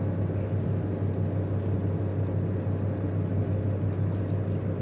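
Boat engine running steadily, with a low, even drone, as the boat tows an oil-spill containment boom on lines, over a wash of water and wind.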